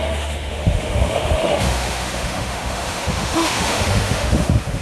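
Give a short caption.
Small waves washing onto a sandy shore, with wind rumbling on the microphone.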